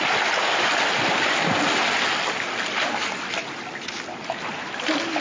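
Pool water splashing and churning as two swimmers kick and stroke through it, loudest about one and a half seconds in, then easing off.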